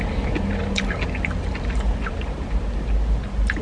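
A person chewing a mouthful of spicy stir-fried noodles, with small wet mouth clicks scattered through, over a steady low rumble.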